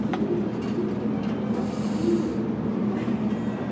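Steady background din of a station ramen stall with a low hum, a glass tumbler set down on the stone counter with a single click about a third of a second in, and a brief hiss around the middle.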